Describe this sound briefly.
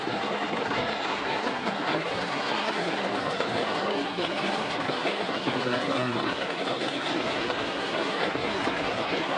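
Heavy rain mixed with hail pelting a vehicle's roof and windshield: a dense, steady patter of countless small hits.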